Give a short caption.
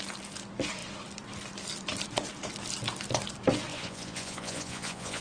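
Silicone spatula stirring flour into a wet dough in a wooden bowl: faint scraping and sticky squishing.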